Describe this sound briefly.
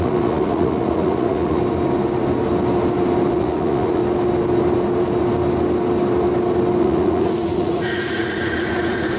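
Industrial bandsaw of an MBD Model 4400 robotic bandsawing system running with a steady, loud machine hum made of several fixed tones.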